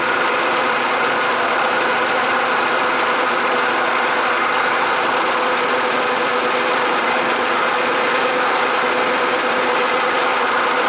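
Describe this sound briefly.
Milling machine running steadily while a fly cutter takes a pass across an aluminum casting: an even, continuous machining noise with a few steady tones in it.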